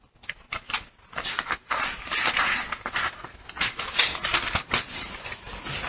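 Paper pages rustling as they are turned, with many light clicks and handling noises. It is sparse at first and steadier from about one and a half seconds in.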